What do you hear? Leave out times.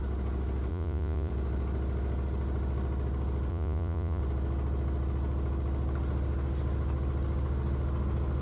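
LG DirectDrive front-loading washing machine running with a heavy carpet in the drum: a steady low hum, with a motor whine that slowly rises in pitch.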